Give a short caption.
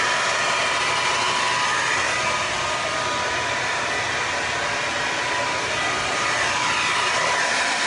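Hand-held hair dryer blowing steadily: a rush of air with a thin whine that wavers slightly in pitch.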